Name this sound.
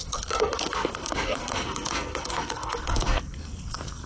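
spoon in mug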